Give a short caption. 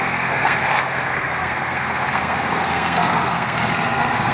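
Sonalika tractors' diesel engines running while chained together in a tug-of-war pull.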